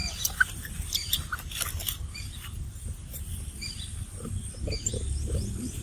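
Scattered short, high chirps and squeaks from animals, over a low steady rumble.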